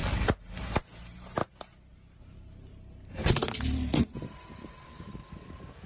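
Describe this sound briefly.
Car tyre slowly rolling over and crushing a series of objects one after another, including a bar of soap and a toy maraca: a string of separate cracks and crunches.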